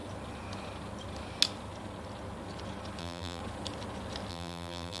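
Plastic clicks and snaps from the joints and parts of a small Transformers Unicron Megatron figure being turned by hand during transformation: one sharp click near one and a half seconds in, a few lighter ones later and a quick run of clicks near the end, over a steady low hiss.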